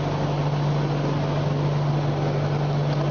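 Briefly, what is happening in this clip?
Electric vibrating table of a paver block making machine running with a loud, steady hum, shaking concrete-filled plastic paver moulds to compact the mix.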